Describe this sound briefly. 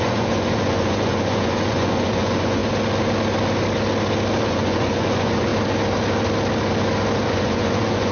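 Steady, unchanging engine drone of an aircraft heard from inside its cabin: a low hum with higher tones above it.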